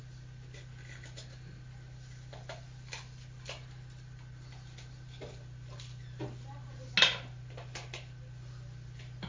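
Scattered small clicks and knocks of a knife, utensils and vegetables being handled on a wooden cutting board set over a pot, with one sharper knock about six and a half seconds in, over a steady low hum.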